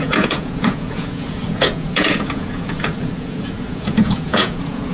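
Pliers gripping and turning the nut on a surge protector's metal grounding post, tightening it down on 10-gauge ground wire. The sound is a run of irregular sharp metal clicks, with a quick cluster near the end.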